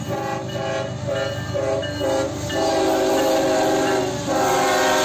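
Horn of a Kansas City Southern GE ES44AC diesel locomotive, No. 4695, sounding a chord of several tones as it leads a freight train past. The horn comes in short broken blasts at first, then a long, louder held blast from about halfway through, over the rumble of the locomotive and wheels.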